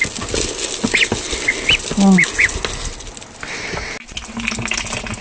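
Ducklings feeding at a bowl of mash, giving short high peeps and a lower call, with their bills clicking in the feed.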